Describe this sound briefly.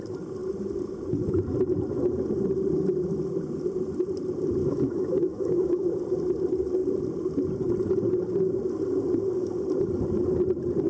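Muffled underwater sound on a scuba dive: a steady, loud rush of water and bubbling with almost no high sounds.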